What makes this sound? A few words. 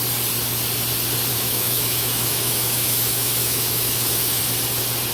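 fogger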